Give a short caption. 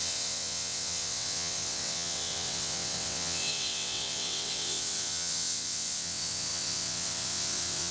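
Steady road traffic noise of a busy city street: a constant hiss of passing vehicles over a low engine hum.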